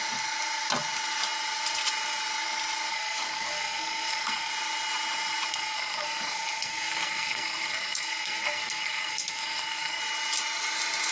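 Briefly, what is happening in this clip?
Ultimaker 2 3D printer's fans running with a steady whine while the printer cools down. Over it come scattered sharp clicks and cracks as the finished print is worked loose from the glass bed.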